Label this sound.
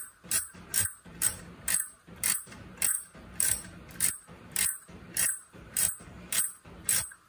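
ratchet wrench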